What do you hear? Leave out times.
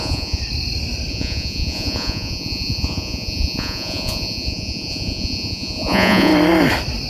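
Insects chirring in a steady chorus, held on two high pitches. Over it come a few short grunts of effort from a man doing chin-ups on a bar.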